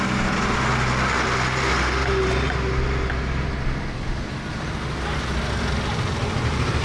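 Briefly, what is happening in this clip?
Road traffic.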